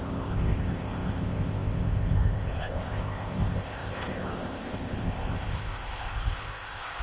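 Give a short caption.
Wind buffeting the camera's microphone as a low, uneven rumble outdoors, with faint voices in the background.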